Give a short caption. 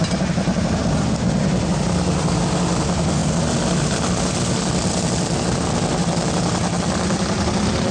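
Loud, steady racing-engine noise from drag cars running at the track.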